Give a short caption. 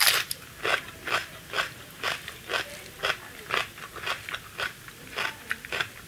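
A person chewing crunchy food with mouth close to the microphone.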